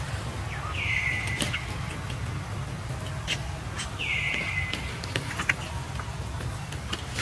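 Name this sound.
animal call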